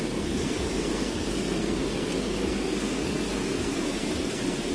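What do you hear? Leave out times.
Steady rush of a small weir waterfall pouring into a stream pool, an even roar of falling water with no breaks.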